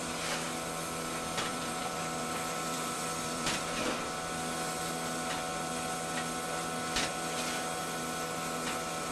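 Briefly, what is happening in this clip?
Tri-ang Hornby Kneller Hall class OO gauge model locomotive under power.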